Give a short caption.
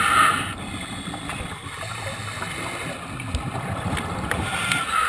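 Open-circuit scuba regulator breathing underwater.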